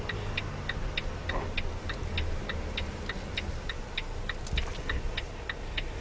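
Turn-signal indicator clicking in a Volvo 730 semi truck's cab, a quiet, even tick about three times a second, over a low engine hum.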